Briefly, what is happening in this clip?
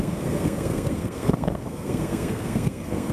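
Wind rushing and buffeting over the microphone of a camera on a Honda Africa Twin CRF1000L motorcycle at about 105 km/h on the highway. It is a steady, low rush with no clear engine note standing out.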